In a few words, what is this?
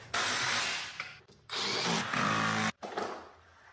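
cordless drill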